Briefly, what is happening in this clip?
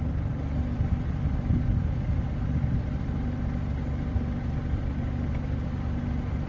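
An engine idling steadily: a continuous low hum that holds the same pitch throughout.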